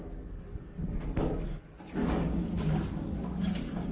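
Hotel elevator's sliding doors and car moving: a sharp click a little over a second in, then a steadier sound with a low hum through the last two seconds.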